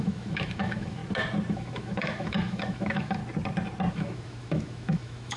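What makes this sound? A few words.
spoon stirring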